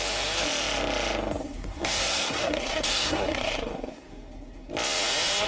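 Subaru BRZ's 2.0-litre flat-four revved hard three times through a Fi Exhaust aftermarket exhaust. Each rev is a loud, rasping blast that rises and falls in pitch, with short lulls between them.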